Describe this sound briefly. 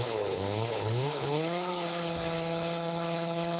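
Two-stroke chainsaw running at full throttle and cutting jackfruit wood.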